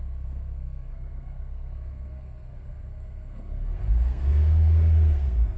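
2007 Honda Civic's four-cylinder engine idling, heard from inside the cabin. About four seconds in it is briefly revved, rising and falling in pitch. This is just after a repair for a cylinder 2 misfire, which the owner thinks may have fixed it.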